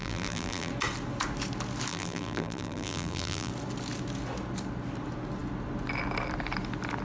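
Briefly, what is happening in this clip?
Small handling sounds at a café table: a brief rustle.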